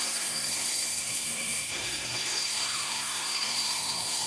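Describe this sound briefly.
Table saw ripping a sheet of plywood: the motor and blade run steadily under load through the cut.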